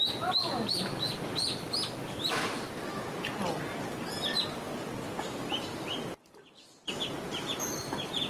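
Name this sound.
duckling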